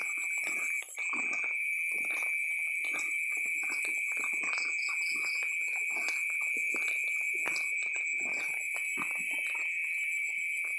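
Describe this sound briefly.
A steady, high-pitched chorus of night insects, with fainter pulsing trills above it. Beneath it are irregular soft taps and rustles.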